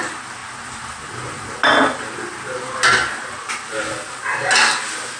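A metal spatula clanks and scrapes against a wok while stirring cassava leaves in sauce. There are four sharp clanks spaced about a second apart.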